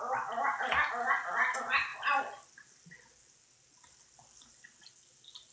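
A person's voice, words unclear, for about two and a half seconds, then near silence with a few faint ticks.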